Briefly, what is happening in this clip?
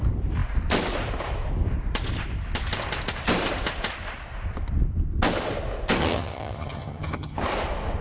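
Gunfire on a shooting range: many sharp shots at irregular intervals and of differing loudness, from more than one gun, each trailed by a short echo.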